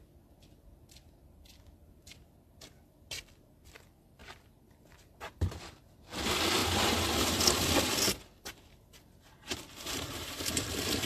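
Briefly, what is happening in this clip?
Snow shovel pushed along a snow-covered concrete driveway, scraping and crunching through the snow.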